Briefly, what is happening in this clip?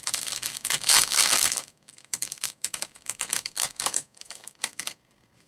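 Foil wrapper of a Panini Chronicles football trading-card pack being torn open by hand.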